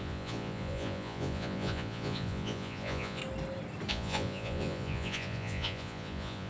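Outdoor background with faint bird chirps and a few short low calls, and scattered small clicks; the sharpest click comes about three and a half seconds in.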